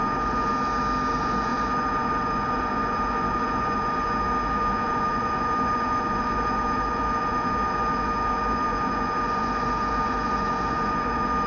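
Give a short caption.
Diver propulsion vehicle (underwater scooter) running steadily underwater: a constant electric-motor whine over a low churning noise.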